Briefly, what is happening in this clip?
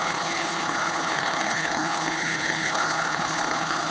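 The two-stroke 4.6 big block nitro glow engine of an HPI Savage X RC monster truck idling steadily.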